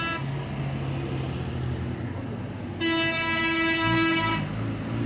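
A vehicle horn sounds in long, steady blasts. One held note cuts off just after the start, and a second blast about three seconds in lasts about a second and a half. Under both runs a steady low engine hum.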